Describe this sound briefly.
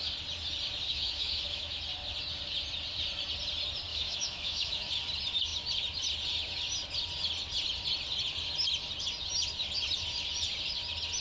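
A crowd of newly hatched chicks peeping without pause, many shrill chirps overlapping one another.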